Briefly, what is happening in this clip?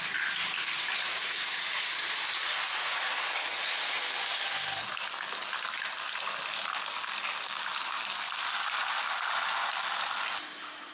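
Banana cake batter sizzling as it fries in a pan on a gas stove, a steady hiss with occasional light clicks of utensils against the pan and bowl.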